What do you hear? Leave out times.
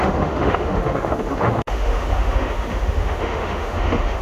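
Wind buffeting the microphone on the open deck of a moving ferry.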